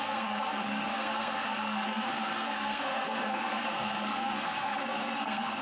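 Heidelberg offset printing press running steadily, an even mechanical hum.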